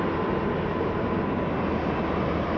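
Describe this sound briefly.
Airbus A340-600's four Rolls-Royce Trent 500 turbofan engines running, a steady rush with whining tones that drift slightly in pitch.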